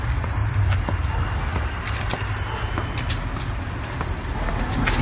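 A steady, high-pitched chorus of crickets chirring, over a low rumble, with a few light taps and clicks.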